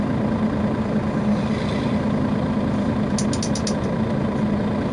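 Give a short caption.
Mercedes-Benz Citaro Facelift city bus idling steadily at a standstill, its engine a constant low hum.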